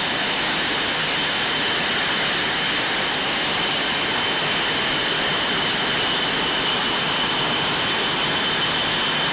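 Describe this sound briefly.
Jet engines of F/A-18 Hornets running at idle while taxiing: a steady high-pitched whine over an even rushing hiss.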